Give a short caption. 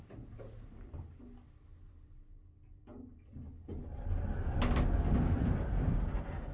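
Traction lift car noise: a faint knock.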